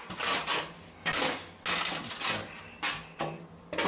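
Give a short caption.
Metal utensil scraping roasted butternut squash off a metal baking sheet into a stockpot: repeated short rasping scrapes, with a few sharp metallic clinks.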